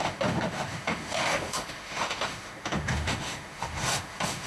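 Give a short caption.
Plastic slotted cable-trunking covers being pressed and clipped onto the wiring duct: irregular sharp plastic clicks, snaps and light knocks, with handling rustle in between.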